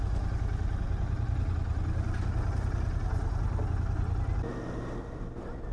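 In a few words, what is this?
motorcycle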